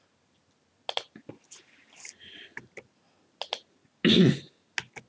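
Scattered soft computer mouse clicks, a few single and double clicks, as the annotation marks on the lesson slide are cleared. About four seconds in comes a louder brief throat-clearing sound from the speaker.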